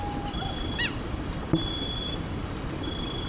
Santuario, Antioquia, Colombia - Natural soundscape Santuario
Field recording captured on the rural areas of Santuario, Antioquia, Colombia.
10:00 pm night, clear sky
Zoom H2n inner microphones in XY mode.
Recorder at ground level.